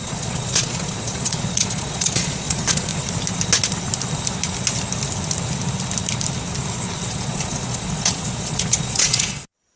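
Wood fire of split logs crackling, with sharp irregular pops over a steady hiss. It cuts off suddenly near the end.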